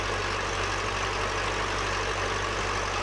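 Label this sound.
tractor engine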